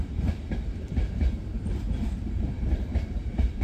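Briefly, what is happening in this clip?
Electric locomotive EA 819 sounds two short horn blasts.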